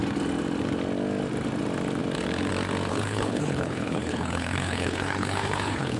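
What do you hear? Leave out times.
Honda CRF150 dirt bike's four-stroke single-cylinder engine being ridden, rising in pitch as it revs up several times, over a steady propeller hum from the camera drone following it.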